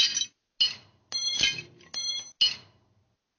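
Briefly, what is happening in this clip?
Forge samples of tools and steel played one after another from a Novation Circuit.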